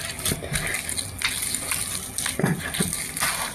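Hand pressing and smearing a lump of margarine across a stone worktop to soften it: faint squishing and rubbing with a few soft ticks.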